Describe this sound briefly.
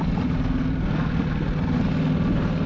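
Honda four-stroke outboard running steadily at trolling speed, a constant drone with a low rumble under it.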